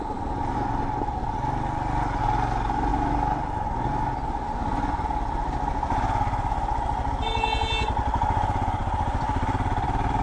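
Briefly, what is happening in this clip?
Royal Enfield Himalayan's 411 cc single-cylinder engine running steadily at low road speed, heard from the rider's seat.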